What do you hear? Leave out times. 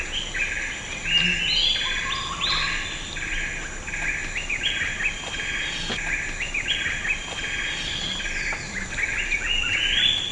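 Forest ambience.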